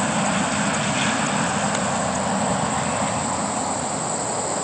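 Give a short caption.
Steady, high-pitched insect chorus.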